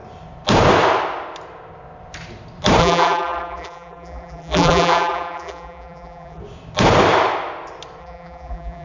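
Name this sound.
pistol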